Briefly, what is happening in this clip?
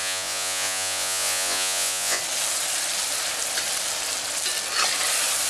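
Sliced peppers, tomato and sausage sizzling in oil in a wok, stirred with a metal spoon that scrapes the pan and clicks against it now and then.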